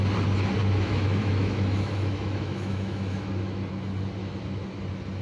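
Class 142 Pacer diesel multiple unit 142010 running away from the listener, its diesel engines giving a steady low drone that fades as the train pulls away.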